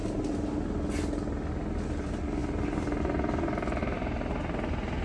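A steady low mechanical drone, like an engine or rotor running, with a constant hum.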